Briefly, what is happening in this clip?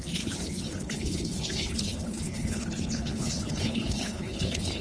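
Water pouring from a watering can's spout onto potting soil and plants in planter boxes, a steady trickle and splash.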